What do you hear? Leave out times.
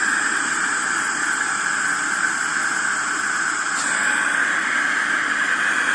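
Roedix R7 cordless air duster's small fan motor running as an inflator, blowing air through its tip into an inflatable's valve: a steady whine over rushing air.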